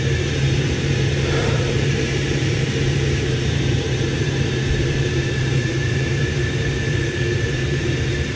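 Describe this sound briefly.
Steady hum of a hydronic snowmelt system's boiler room in operation: Munchkin gas boilers firing and circulator pumps running.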